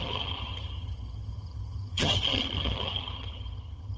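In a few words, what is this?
rifle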